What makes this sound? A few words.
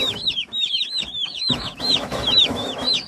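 chicks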